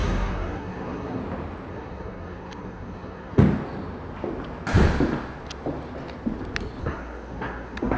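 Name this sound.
vehicle engine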